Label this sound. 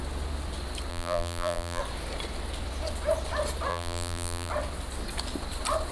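animal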